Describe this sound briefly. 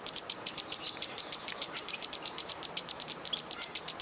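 Sparkling violetear hummingbird singing.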